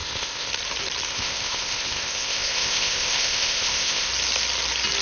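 Veal stew pieces sizzling in hot olive oil in a Dutch oven, searing to brown, as more pieces are laid in; the sizzle grows a little louder over the few seconds. It is the steady sizzle of oil hot enough to brown the meat rather than steam it.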